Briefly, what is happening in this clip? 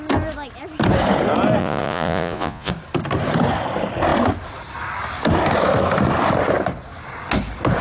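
Skateboard wheels rolling back and forth across a wooden half pipe.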